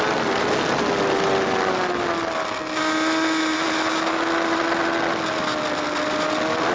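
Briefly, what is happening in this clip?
Track motorcycle's engine running hard at speed, with heavy wind rush on the bike.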